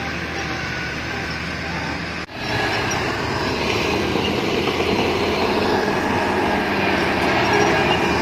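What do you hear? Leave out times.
Heavy diesel earthmoving machinery running steadily at a work site.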